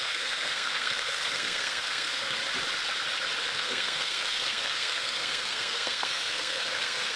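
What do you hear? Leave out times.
Food frying in hot oil in a steel wok over a wood fire: a steady sizzle.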